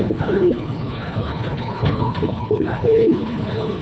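Domestic pigeon cooing: two low coo phrases, one just after the start and one about three-quarters of the way through.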